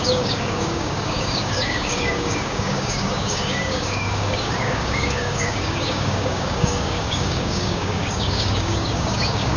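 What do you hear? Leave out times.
Chickens in a coop.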